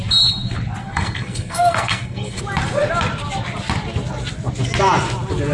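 A basketball dribbled on a concrete court, bouncing repeatedly at an uneven pace, amid the voices of players and onlookers.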